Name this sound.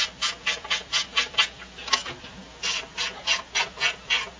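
ratchet wrench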